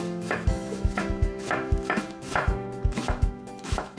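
Chef's knife chopping an onion on a wooden butcher-block cutting board: sharp knocks of the blade hitting the wood, about two to three a second and unevenly spaced.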